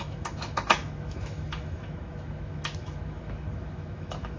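Scattered light clicks and taps of metal parts being handled as the 3D printer's bed is worked on its new linear rails, with a faint steady low hum underneath.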